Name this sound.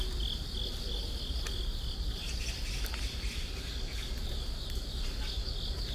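cricket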